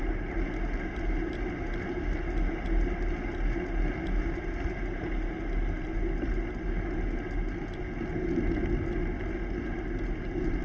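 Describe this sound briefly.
Steady wind rumble and tyre-on-pavement noise picked up by a camera mounted on a moving bicycle.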